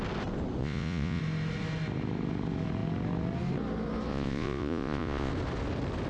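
BMW S1000R's inline-four engine running at speed under heavy wind noise on the camera, holding a steady pitch, then briefly rising and falling in revs about four and a half seconds in. The sound cuts off abruptly just before the end.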